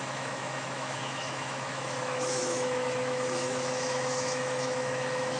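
Crane's engine running steadily; about two seconds in a steady whine joins and the engine gets a little louder, with a few short hisses after.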